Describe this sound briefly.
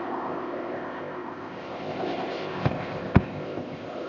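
600cc supersport racing motorcycles running hard on track, several at once, their engines repeatedly rising and falling in pitch as they pass one after another through a hairpin.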